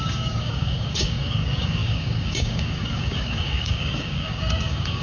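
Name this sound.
knock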